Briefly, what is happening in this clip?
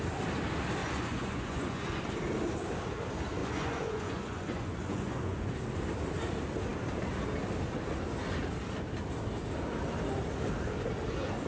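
Freight cars of a manifest train rolling past at a steady speed: a continuous rumble of steel wheels on rail with clicking over the rail joints and faint wheel squeal at times.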